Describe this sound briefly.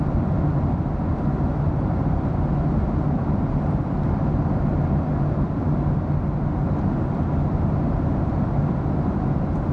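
Airliner passenger-cabin noise in cruise flight: a steady, deep rushing drone of jet engines and air streaming past the fuselage, unchanging throughout.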